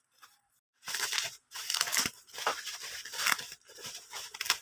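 Plastic packaging around a kitchen utensil being torn open and crinkled as it is unwrapped, starting about a second in and running on as a dense crackling with small snaps.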